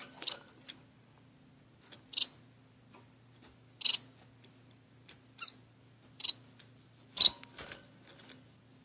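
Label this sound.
finch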